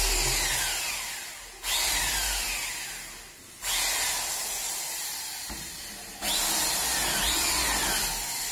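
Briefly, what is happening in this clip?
Electric hand drill boring holes into a door to fit a rim deadbolt. It runs in about six bursts, each starting sharply and easing off, with the pitch sweeping as the bit works through.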